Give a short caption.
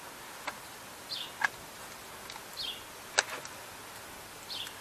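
Scattered clicks and knocks of parts being handled and unfastened in an engine bay, with a small bird chirping over and over in the background.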